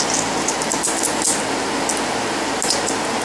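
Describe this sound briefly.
Small metal coins (Malaysian 10 sen pieces) clinking against one another as they are handled in the palm and stacked: scattered light clinks.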